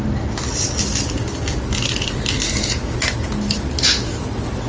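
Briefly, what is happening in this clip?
Soft rustling with a few small clicks and taps as craft materials are handled and set in place.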